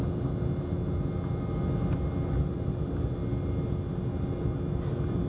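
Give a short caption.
Inside the cabin of an Embraer 190 in flight, its GE CF34 turbofan engines running at steady power: a constant deep rumble with airflow rush and several steady whining tones above it.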